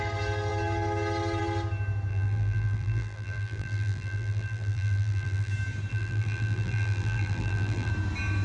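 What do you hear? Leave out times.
Union Pacific diesel freight locomotives approaching a level crossing with a loud, steady low rumble, sounding the horn.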